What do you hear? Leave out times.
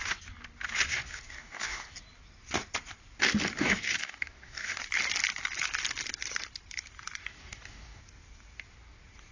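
Packaging being handled during an unboxing: the cardboard box of an angle grinder, the pages of a paper manual and a plastic bag around a part rustling, crinkling and scraping in irregular bursts with sharp clicks.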